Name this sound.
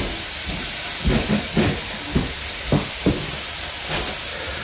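camp chair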